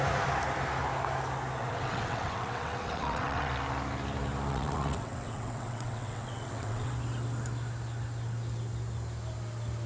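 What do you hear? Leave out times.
A motor or engine hums steadily.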